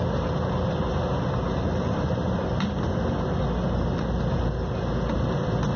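An engine running steadily, with a few sharp knocks scattered through it from about two and a half seconds in.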